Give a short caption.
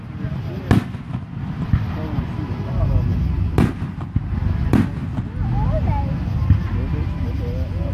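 Aerial fireworks display.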